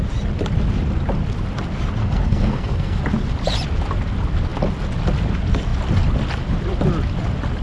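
Wind rumbling steadily on the microphone and water lapping against a kayak, with faint scattered clicks.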